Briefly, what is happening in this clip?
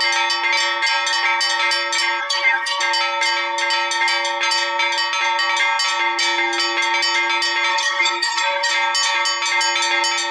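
Four church bells rung together in a fast, continuous festive peal, strike after strike overlapping with no pause, over the steady hum of the ringing bells.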